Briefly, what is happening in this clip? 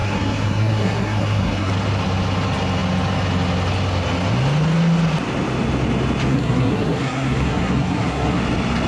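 Pagani Huayra BC's twin-turbo V12 running at low speed.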